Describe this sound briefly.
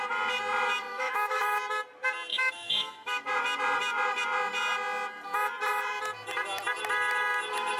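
Many car horns honking together in long, overlapping blasts, breaking off briefly a few times and starting again on cue from a conductor.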